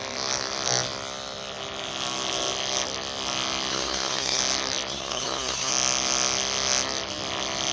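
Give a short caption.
Electric carving clippers buzzing as they shave the pile of a tufted rug, the pitch wavering slightly under load.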